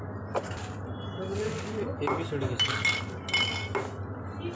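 Hard plastic high-chair seat and tubular leg pieces knocking and clicking against each other as they are handled and fitted together, with about four sharp knocks, the loudest about two seconds in.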